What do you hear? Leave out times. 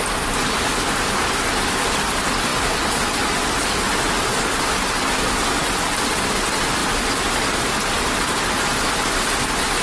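Steady rainfall: an even, unbroken hiss of rain with fine ticks of individual drops through it.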